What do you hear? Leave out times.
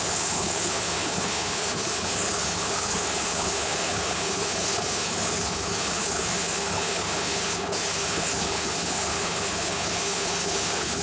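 Mytee 8300EZ two-jet carpet cleaning wand working on a truck-mounted extractor: the machine's engine and vacuum run steadily through the hose.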